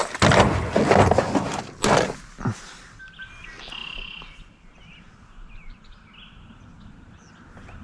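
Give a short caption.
Hands rummaging through a plastic tackle box and a soft tackle bag.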